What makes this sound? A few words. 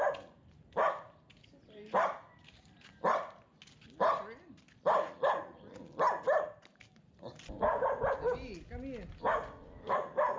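dog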